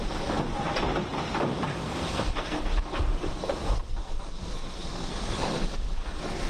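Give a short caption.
Heavy demolition machinery running, with a dense, continuous metallic clatter and rattle as scrap metal is handled.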